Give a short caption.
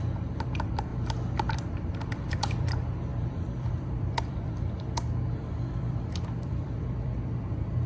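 Motor oil glugging out of a plastic quart bottle into a funnel.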